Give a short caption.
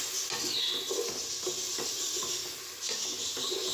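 Masala with freshly added tomatoes and green chillies sizzling in a nonstick pot while a wooden spatula stirs it. The hiss swells and fades as the mixture is turned, and the spatula knocks against the pot a few times.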